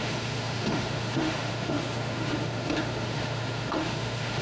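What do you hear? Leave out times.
Dry chicken masala sizzling in a hot wok while a metal ladle stirs it, with several sharp clanks of the ladle striking the wok at irregular intervals.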